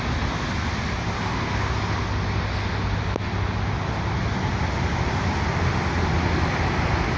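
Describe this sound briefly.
Steady background noise of road traffic.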